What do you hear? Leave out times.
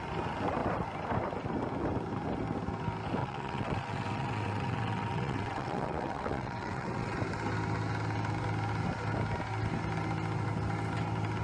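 A fishing boat's engine running steadily with a low hum.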